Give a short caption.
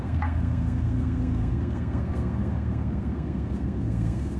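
Excavator engine running under load with hydraulic whine as its pressing head pushes a wooden post down into the soil.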